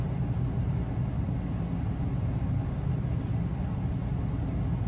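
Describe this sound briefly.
A steady low rumble of background noise, even throughout, with no distinct events.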